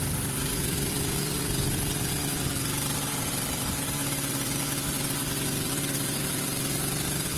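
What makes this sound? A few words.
chainsaw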